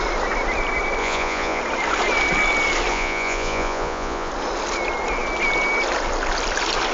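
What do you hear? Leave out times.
Steady wash of wind and gently lapping river water at the tideline, with low wind rumble on the microphone.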